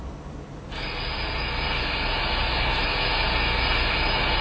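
Steady hiss and low hum from a night-vision security camera's own recording, coming in about a second in. No other events are heard over it.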